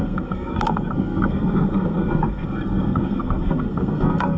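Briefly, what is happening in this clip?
Heritage train running along the line: a steady low rumble with scattered sharp clicks.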